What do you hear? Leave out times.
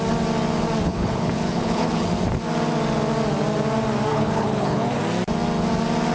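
Multirotor drone's motors and propellers buzzing in flight, the pitch shifting up and down as it manoeuvres.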